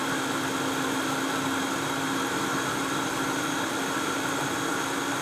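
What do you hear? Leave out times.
Vitamix high-speed blender motor running steadily while blending a smoothie at about half speed.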